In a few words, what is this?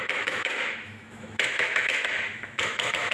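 wire rack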